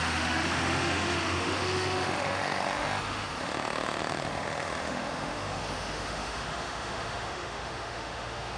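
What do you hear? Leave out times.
Heavy diesel trucks and a coach bus passing one after another, engines running with a low drone and tyre noise. The drone changes pitch and strength as each vehicle comes and goes.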